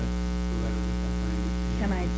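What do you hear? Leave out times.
Steady electrical mains hum picked up by the meeting's microphone and recording system, a low buzz with a stack of evenly spaced overtones. Faint, low voices murmur now and then under it.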